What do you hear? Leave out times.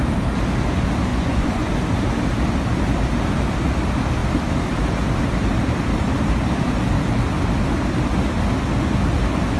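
Water pouring over a low river weir into churning white water: a steady, unbroken rush that does not change.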